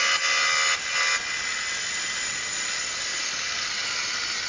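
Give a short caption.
Benchtop bandsaw running steadily, its blade cutting a curve through a wooden board. The sound swells slightly.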